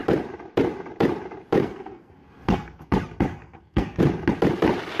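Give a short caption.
Fireworks display.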